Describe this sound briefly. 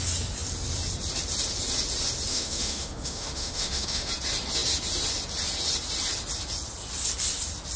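Chainsaw chain being sharpened with a hand file: rapid, repeated rasping strokes of the file across the cutters, with a few short pauses.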